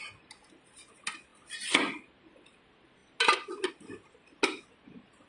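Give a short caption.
Sheet-metal top panel and casing of a cold spark machine being handled and set back in place: a string of metallic clanks and clicks.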